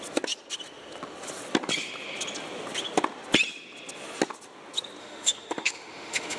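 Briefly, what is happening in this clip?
A long tennis rally.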